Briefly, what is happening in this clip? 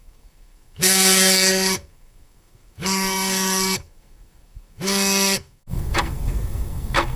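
A mobile phone vibrating.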